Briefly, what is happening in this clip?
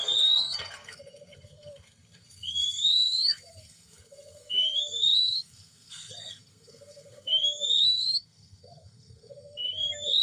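Male Oriental magpie-robin calling over and over.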